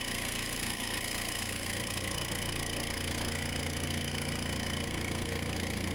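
Electric vacuum pump switching on with a click and then running steadily, a hum with a hiss over it, as it draws the air out of a bell jar.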